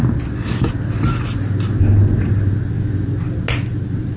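Scissors snipping the cotton wick ends of a freshly built vape coil: a few short sharp clicks, the two loudest near the end.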